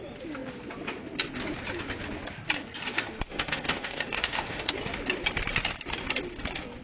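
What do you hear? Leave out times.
Mookee pigeons cooing.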